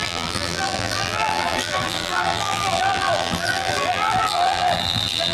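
Basketball dribbled on a hardwood gym floor, with many short sneaker squeaks as players cut and stop, most of them in the middle seconds. Voices echo in the large gym throughout.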